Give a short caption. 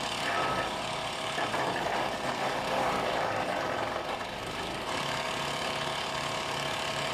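Wood chipper's engine running steadily.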